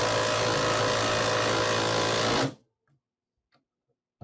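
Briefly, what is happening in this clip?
Hyper Tough 98809 12-volt brushless impact driver hammering a 4-inch timber screw into a 2x4.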